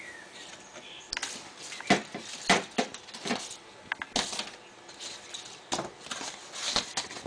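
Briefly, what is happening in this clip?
Irregular knocks and clicks of vinyl records and the turntable being handled while the record is changed.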